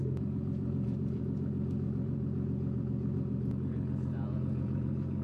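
Car engine idling steadily, with a slight change in its tone about half a second in.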